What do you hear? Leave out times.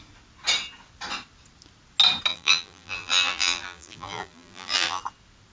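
Porcelain cups, saucers and plates clinking and knocking against one another as they are picked up and shifted among stacked crockery. The strikes are irregular, each with a short high ring.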